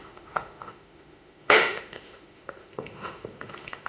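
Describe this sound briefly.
A small knife blade being forced into and cutting through a hard plastic screw cap: scattered crunching cracks and clicks as the plastic gives.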